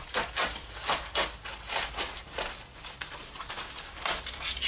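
Plastic wrapping film crinkling and tearing as a parcel is unwrapped by hand, in irregular quick crackles.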